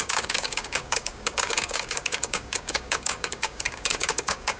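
Fast keyboard typing: a dense, uneven run of key clicks, several keystrokes a second.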